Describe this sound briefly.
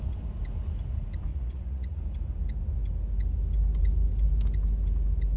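Steady low road and engine rumble inside a moving car's cabin, with tyre noise on a wet road.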